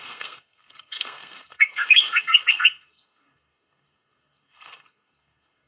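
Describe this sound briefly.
Caged decoy bulbul calling.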